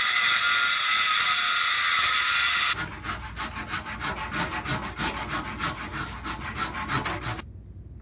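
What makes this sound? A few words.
saw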